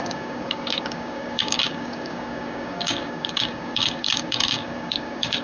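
Lipstick tubes and their caps clicking and clacking against one another and against a clear acrylic lipstick organizer as they are set into its slots one by one: a dozen or so sharp, irregular clicks.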